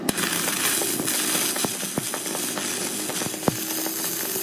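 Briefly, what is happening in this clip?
Stick (arc) welder welding a truck's steel rear axle.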